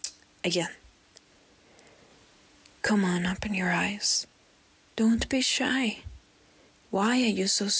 Speech > Solo speech
Female voice poem
A poem i wrote
speech, english, vocal, poem, woman, voice, female